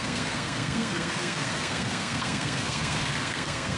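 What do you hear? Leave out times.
A rain and small-hail shower hissing steadily on the street and the parked cars.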